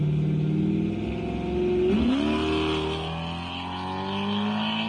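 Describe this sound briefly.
Small-block Chevy V8 drag truck making a full-throttle pass on motor, without nitrous: the engine pulls hard, its pitch climbing and dropping back at each of several upshifts as it runs away down the strip.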